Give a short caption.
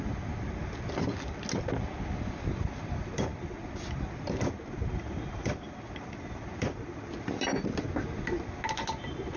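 Irregular metallic clicks and knocks of starter-motor parts being handled and fitted onto the armature shaft at a metal workbench, over a steady low background rumble.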